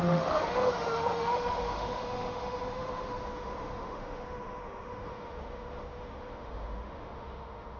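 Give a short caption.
Pro Boat Blackjack 24 catamaran's stock 2200 kV brushless motor under full throttle on a speed run.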